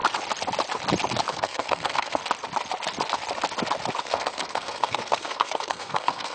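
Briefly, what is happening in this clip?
Hooves of several gaited horses beating fast and steadily on a dirt-and-gravel track, the ridden horse's own hoofbeats closest, as the group moves along in a smooth gait.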